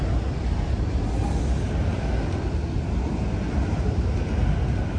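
Freight train cars rolling past, a steady low rumble.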